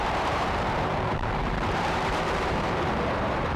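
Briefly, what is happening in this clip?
Dense motorway traffic of cars and lorries passing.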